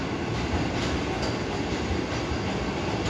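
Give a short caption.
Vande Bharat Express electric train set rolling into the station with a steady running noise and light wheel clicks over the rails.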